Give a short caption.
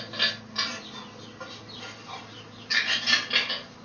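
Recorded chicken clucking from a model railway sound chip: short rapid clucks in four bunches, with a low steady hum underneath.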